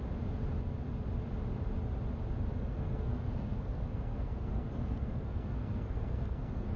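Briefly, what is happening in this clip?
Cabin noise of a BMW 330i's N52 3.0-litre straight-six at high Autobahn speed: a loud, steady roar of wind and tyres with the engine's hum underneath.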